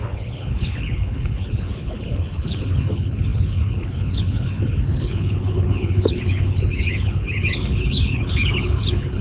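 Songbirds chirping and trilling, many short calls overlapping, over a low steady rumble. A single brief tap sounds about six seconds in.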